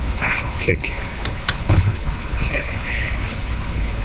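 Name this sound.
power ratchet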